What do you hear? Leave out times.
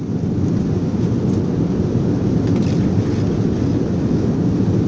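Airliner's jet engines spooling up to takeoff power and the takeoff roll, heard from inside the cabin.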